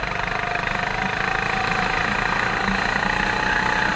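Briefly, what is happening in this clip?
Go-kart engine heard from on board under way.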